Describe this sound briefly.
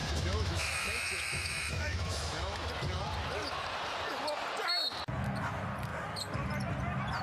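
Basketball arena game sound, with crowd noise and a ball bouncing on the hardwood court.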